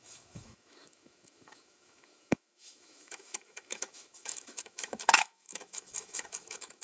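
Ratcheting box-end wrench clicking in quick runs and steel tools clinking on the throttle linkage as its bolt is loosened, with one sharp click about two and a half seconds in.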